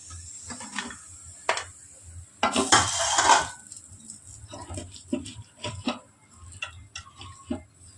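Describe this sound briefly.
A metal utensil clinks and scrapes against a cooking pan again and again over the steady sizzle of potato pakoras frying in oil.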